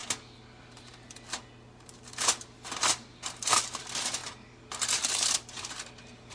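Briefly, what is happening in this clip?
Aluminium foil crinkling and crackling as it is peeled back off a baking pan, in many quick sharp crackles with rustling in between, over a steady low hum.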